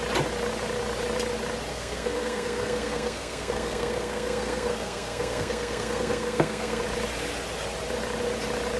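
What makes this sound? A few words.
hum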